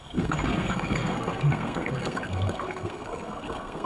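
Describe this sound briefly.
Scuba diver breathing through a regulator, heard underwater.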